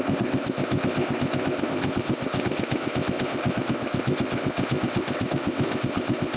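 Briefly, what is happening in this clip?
Small engine of an outrigger fishing boat running steadily at a constant speed, with an even, rapid beat that does not change.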